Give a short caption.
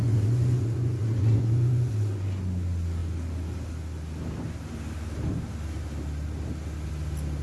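Motorboat engine droning steadily under way, heard from on board.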